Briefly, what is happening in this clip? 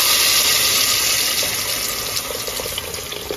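Red guajillo chile sauce hitting hot lard in a pot and sizzling loudly as it is poured in, the hiss slowly dying down as the pot fills. This is the sauce being fried (refried) in the fat.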